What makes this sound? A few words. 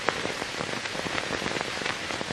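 film noise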